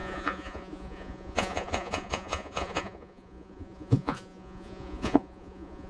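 A spoon clinking against a nonstick saucepan while stirring a cream sauce: a quick run of about eight clicks starting one and a half seconds in, then a few separate knocks.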